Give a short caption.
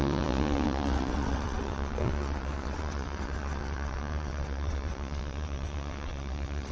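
Road traffic: motor vehicles passing by with a steady low rumble.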